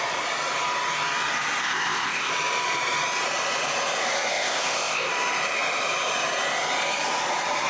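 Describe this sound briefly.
Handheld hair dryer blowing steadily, its whine wobbling up and down in pitch as it is swept back and forth.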